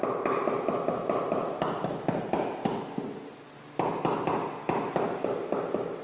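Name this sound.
hammer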